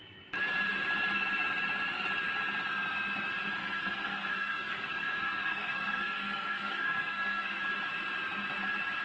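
Electric food processor motor grinding raw chicken mince with spices and herbs into a kebab paste. It switches on suddenly just under half a second in and then runs at a steady speed with an even whine.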